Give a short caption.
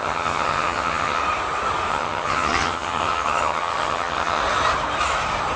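A large flock of laying hens clucking and calling together in a steady, dense din.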